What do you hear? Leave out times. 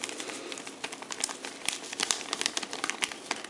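Plastic sachet of ground black pepper crinkling and crackling in irregular ticks as it is shaken over a ceramic bowl.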